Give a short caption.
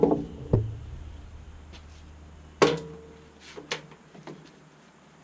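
Scattered knocks and clanks of metal tools and engine parts being handled.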